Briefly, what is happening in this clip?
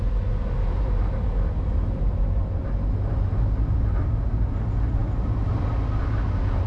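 A vehicle on the move: a steady low rumble of road and wind noise, with a faint engine tone that wavers slightly in pitch.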